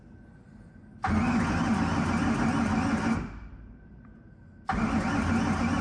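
Car starter cranking the engine over twice, each burst about two seconds long with an even pulsing beat, the engine not firing. The injector harness is unplugged, so the engine only turns over on the starter.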